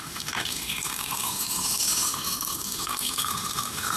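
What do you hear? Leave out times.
A refrigerator door water dispenser running a steady stream of water into a glass mason jar, a continuous splashing hiss.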